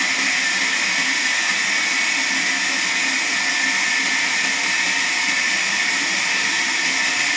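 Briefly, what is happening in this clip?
Horizontal band sawmill running, its band blade cutting lengthwise through a large log with a steady, high-pitched sawing hiss.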